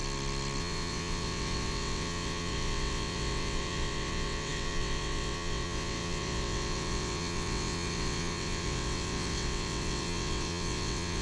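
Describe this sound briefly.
125cc pit-bike engine in a Honda ATC70 mini three-wheeler running steadily while riding along at cruising speed.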